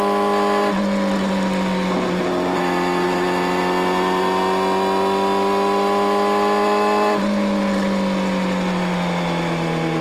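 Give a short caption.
Motorcycle engine running under way, its pitch climbing slowly as it accelerates and stepping abruptly at gear changes several times.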